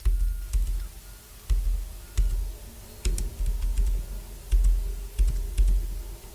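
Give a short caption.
Computer keyboard keys pressed one at a time: about ten separate, unevenly spaced clicks, as when stepping back through earlier terminal commands.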